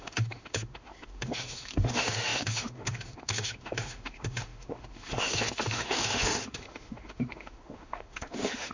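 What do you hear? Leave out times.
A person loudly slurping noodles in three long slurps, with chewing between them.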